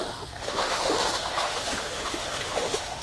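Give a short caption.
Bare feet and legs wading through shallow water, with uneven splashes.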